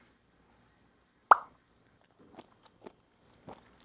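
Eating sounds: one loud sharp clack about one and a half seconds in, then a few faint clicks of chewing as raw abalone is eaten.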